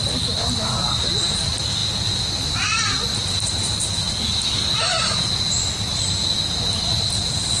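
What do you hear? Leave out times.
Insects singing in a steady, high-pitched drone over a low background rumble.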